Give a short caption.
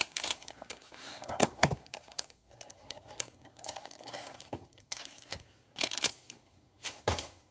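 Plastic wrap crinkling and tearing as a Panini Prizm basketball hanger box and its cellophane-wrapped stack of cards are opened by gloved hands.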